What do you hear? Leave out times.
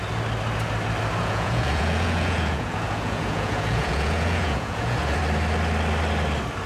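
Flatbed tow truck's engine and hydraulic winch running under load, hauling a pickup with a truck camper up the tilted bed.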